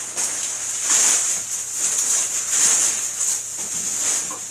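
Dry potato chips rustling and crunching in a run of crackly bursts as a pile of loose chips shifts and breaks under a moving body.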